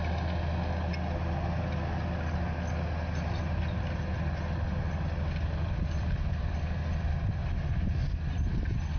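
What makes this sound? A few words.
tractor engine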